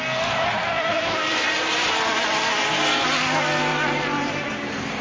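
A pack of endurance-racing prototype and GT cars passing at speed, many engines running together at once. The sound swells to its loudest about three seconds in as the bunch goes by.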